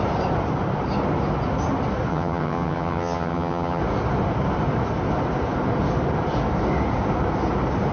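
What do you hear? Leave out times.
Beijing Subway Line 10 train running through the tunnel, heard from inside the carriage: a loud, steady rumble of wheels on rail and running gear that holds without a break.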